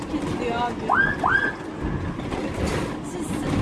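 Two short siren whoops about a second in, each sweeping quickly up in pitch and holding briefly, over the steady rumble of the vehicle on the road.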